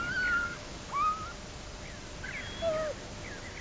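Tibetan wild dog (dhole) giving high, thin whining calls: a long one that rises and then holds just after the start, a shorter rising one about a second in, and a lower, falling one near the end.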